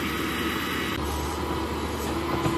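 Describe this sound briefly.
Utility bucket truck running with a steady engine hum.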